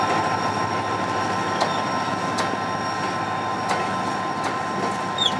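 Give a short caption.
GT22 diesel-electric locomotive running as it pulls a passenger train out.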